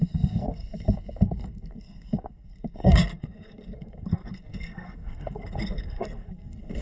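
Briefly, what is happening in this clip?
Muffled underwater sound through a camera's waterproof housing during a spearfishing dive: a low water rush with scattered clicks and knocks.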